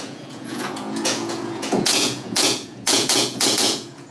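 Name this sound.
clicking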